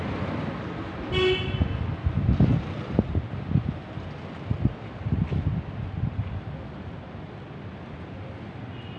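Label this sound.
traffic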